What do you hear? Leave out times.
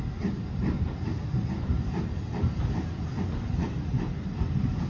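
Steam locomotive starting away.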